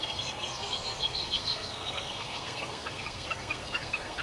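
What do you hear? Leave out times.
Many small birds singing at once: a dense chorus of high chirps and trills running throughout.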